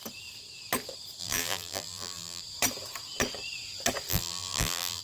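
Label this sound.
chopping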